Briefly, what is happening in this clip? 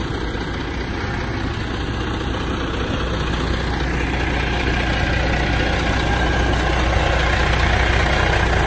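Volvo D11 six-cylinder diesel engines of Volvo B11R bus chassis idling.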